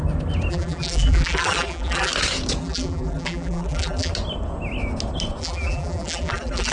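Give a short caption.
Hand tools handled on a wooden workpiece while measuring and marking a cut line: scattered clicks, clinks and short clattering knocks with a little scraping, over a steady low hum.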